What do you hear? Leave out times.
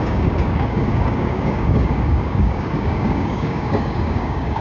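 Freight train hopper wagons rolling past close by: a steady rumble of steel wheels on the rails, with a few knocks as the wheels clatter over the track.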